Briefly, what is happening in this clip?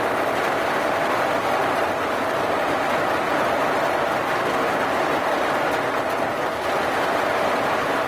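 Steady rain falling on a vehicle's roof and windshield, heard from inside the cab, with a faint steady hum underneath.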